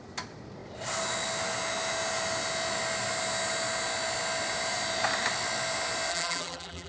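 Homelite electric log splitter running. Its electric motor starts about a second in and whines steadily for about five and a half seconds while the ram drives a log onto the wedge, then winds down. There are two small ticks over the motor about five seconds in.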